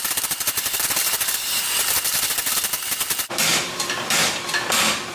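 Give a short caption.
Mechanical power hammer pounding red-hot steel held between its dies.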